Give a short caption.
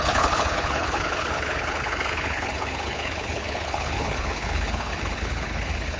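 Heavy diesel engines of farm tractors, tipper trucks and a backhoe loader running and revving.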